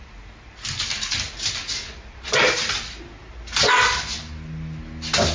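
A small dog barking: two loud, sharp barks about a second and a half apart in the middle, with softer, rougher sounds before them and near the end.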